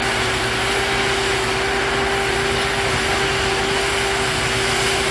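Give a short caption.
Railroad maintenance-of-way machine running steadily, with a constant whine over the noise of its rotating brushes sweeping ballast off the ties and rail.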